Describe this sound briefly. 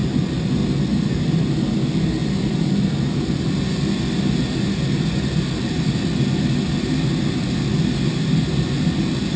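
Forge running with a steady, even whooshing hum that does not change, as a blade heats.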